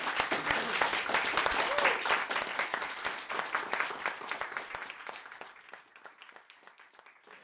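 A small audience clapping. The applause starts dense and then thins out and fades away over the last few seconds.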